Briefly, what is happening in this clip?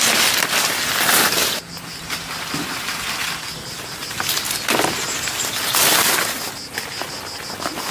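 Leafy plants rustling and swishing in a few bursts as they are handled and leaves are gathered, with several sharp clicks in between.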